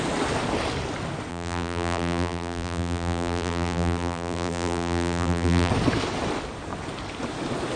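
Strong sea wind buffeting the microphone in gusts, over the wash of choppy sea water.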